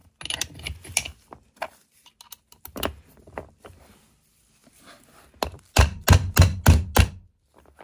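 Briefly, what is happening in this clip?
Metal hand-tool parts being handled and worked.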